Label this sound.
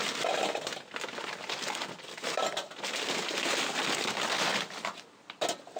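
charcoal briquettes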